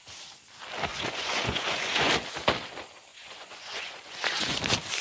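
Nylon fabric of a pop-up privacy tent rustling and swishing as its flat-folded spring-wire frame is handled and worked open, with one sharp click about two and a half seconds in.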